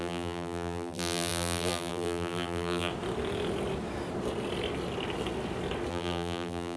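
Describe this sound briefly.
A man doing a propeller-plane engine impression with his voice, a continuous engine-like drone.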